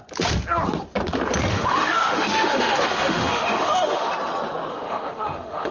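A crash as a body falls into a laid dinner table: two heavy thuds about half a second and a second in, with dishes and food clattering and breaking. A long stretch of studio-audience laughter follows and fades out.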